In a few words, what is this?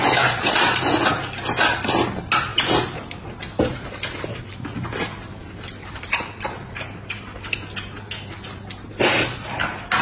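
eating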